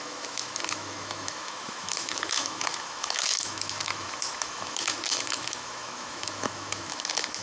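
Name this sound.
plastic packet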